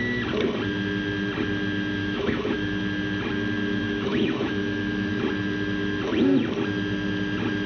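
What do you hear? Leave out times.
3D printer running, its stepper motors whining in steady tones that start, stop and change pitch with each move of the print head as it lays down the first layer on the heated bed.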